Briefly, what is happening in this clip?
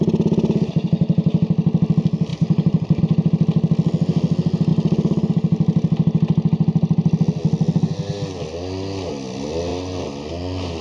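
An Alpha-type moped's single-cylinder four-stroke engine running close by with a rapid, even beat.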